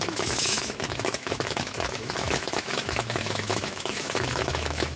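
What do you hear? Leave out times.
Rain pattering on the fabric of a tent, heard from inside: a dense, irregular patter of drops.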